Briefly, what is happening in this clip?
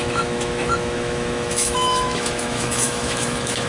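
Security alarm keypad beeping.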